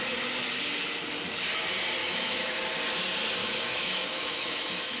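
Large ship's bandsaw, about 120 years old, running with its blade cutting steadily through a heavy timber, giving a continuous hiss that eases off slightly near the end.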